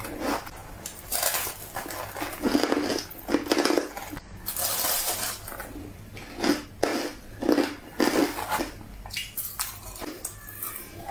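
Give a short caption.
Crunching of packed freezer frost and shaved ice being bitten off and chewed.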